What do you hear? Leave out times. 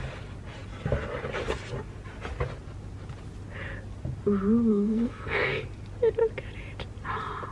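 A woman laughing breathily and panting with excitement in short bursts.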